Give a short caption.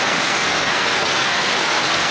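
Heavy rain falling steadily, with water streaming off the roof edge onto the wet ground.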